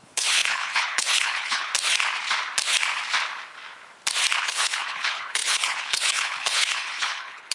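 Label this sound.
rifle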